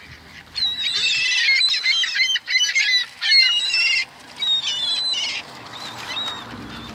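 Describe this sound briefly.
A flock of gulls calling over one another as they compete for thrown food.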